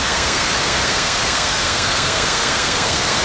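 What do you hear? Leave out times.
Electric ducted fan of an RC Scorpion jet, heard from a camera on its nose in flight.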